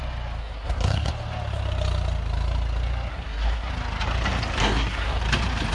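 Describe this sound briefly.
Ford 6610 tractor's four-cylinder diesel engine running with a steady drone.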